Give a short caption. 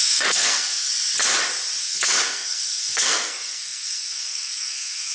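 Pneumatic brad nailer driving inch-and-a-quarter brads into pine, about a dozen sharp shots, over a loud steady hiss of compressed air.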